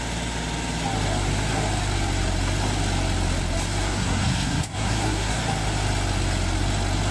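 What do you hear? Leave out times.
Tractor diesel engine running steadily under load, the stuck John Deere 5050D straining to drive out of deep mud while being towed.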